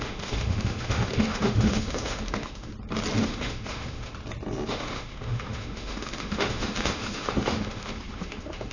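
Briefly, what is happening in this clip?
Plastic wrapping crinkling and rustling as it is picked and peeled off a cardboard drone box.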